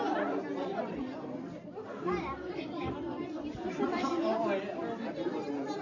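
Several people talking over one another: steady overlapping chatter from a small group, with no single voice standing out.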